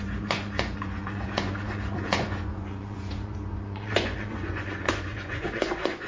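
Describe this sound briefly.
Milk being frothed in a French press.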